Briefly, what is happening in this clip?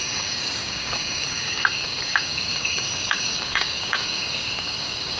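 Night chorus of crickets and other insects, a steady high trilling. Over it, frogs call in sharp clicking notes: a few single clicks.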